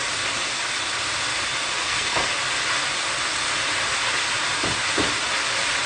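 Orange marmalade and sugar sauce bubbling and sizzling steadily in a nonstick wok as it reduces down to a thick glaze. A few faint knocks come near the middle and toward the end.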